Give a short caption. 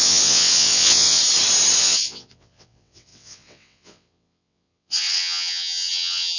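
Compressed air hissing steadily out of a nozzle in two long blasts.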